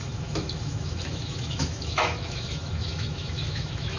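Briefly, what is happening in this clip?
Steady roar of a restaurant gas wok range and its extraction.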